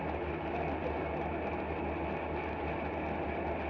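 Large vertical band saw running and cutting through a wooden plank fed by hand: a loud, steady machine noise over a constant low motor hum.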